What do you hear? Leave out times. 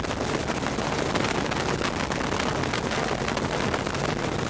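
Steady drone of an aircraft engine and propeller.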